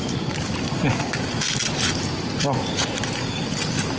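A man's voice briefly saying "No. Oh." near the end, over quiet outdoor background. About a second in there is a short falling vocal sound, and a few faint sharp clicks follow it.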